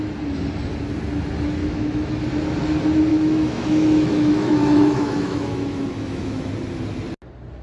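City bus driving past close by, its engine a steady drone that grows louder as it passes about three and a half to four and a half seconds in. The sound cuts off abruptly near the end, leaving a quieter street background.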